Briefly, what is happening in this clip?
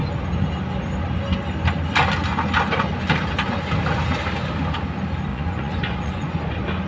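Kobelco hydraulic excavator's diesel engine running steadily under load.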